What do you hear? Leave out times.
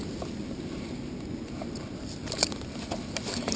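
Wind rumbling on the microphone, with scattered light clicks and rustles from handling a fish, rod and line and moving on the grass.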